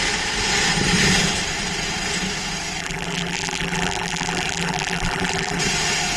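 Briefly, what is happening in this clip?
Racing kart heard from onboard at speed: its engine and chain drive running with a steady mechanical rattle, the engine pitch rising and falling several times as it accelerates and slows through the corners.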